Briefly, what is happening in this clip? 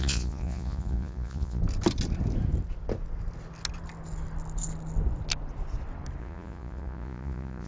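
Wind buffeting the camera microphone as a heavy low rumble, broken by sharp clicks from handling baitcasting reels and rods.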